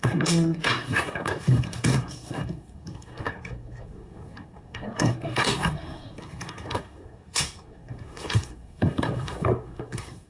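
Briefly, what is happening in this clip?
Irregular clicks, knocks and rattles of cables and their plugs being handled and pushed into a laptop's ports.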